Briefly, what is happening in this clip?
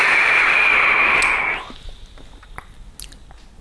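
A long draw on a rebuildable dripping atomizer (a Raven clone fitted with a flat-wire coil).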